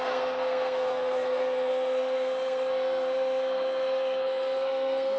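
A football commentator's long, drawn-out goal shout, "Goooool", held on one steady note for about six seconds over the crowd noise. It marks a goal just scored, and the pitch lifts slightly before the call breaks off near the end.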